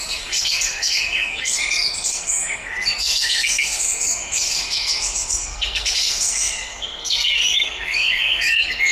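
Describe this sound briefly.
Countryside birdsong ambience: several small birds chirping and trilling in quick, overlapping calls, fairly faint.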